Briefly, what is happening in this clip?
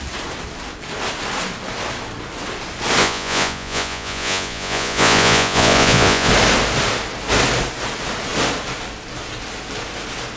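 Cardboard card boxes and their packaging being handled on a table.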